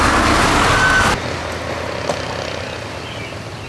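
A steady rush of street traffic noise that cuts off suddenly about a second in, leaving quiet outdoor ambience with a single faint click.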